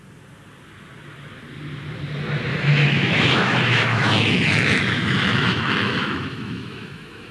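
RAF McDonnell Douglas F-4 Phantom's twin Rolls-Royce Spey turbofans in afterburner on take-off. The roar builds, peaks as the jet passes close with its pitch sweeping downward, and then fades away.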